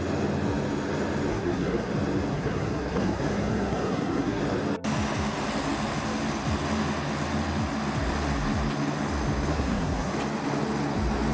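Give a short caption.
Rolls-Royce AE 2100 turboprop engines of a KC-130J running on the ground with propellers turning: a steady drone with a constant hum.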